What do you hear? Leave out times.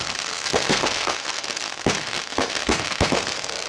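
Fireworks finale: a rapid, continuous barrage of aerial shells bursting, with many sharp bangs over a steady crackle.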